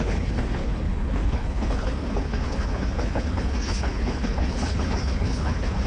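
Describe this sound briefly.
Freight train passing close by, its boxcars rolling past with a loud, steady rumble and repeated clacks of the wheels over the rails.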